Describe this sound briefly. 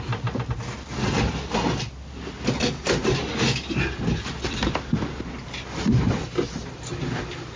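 A heavy roll of carpet being shifted and pushed across a floor: irregular thumps, knocks and rustling.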